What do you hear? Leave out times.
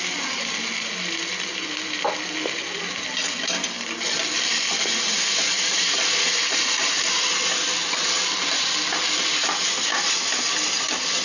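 Ginger-garlic paste sizzling as it fries in hot oil with onions and herbs in a steel pot, being sautéed. A spatula stirs and scrapes the pot with many sharp clicks.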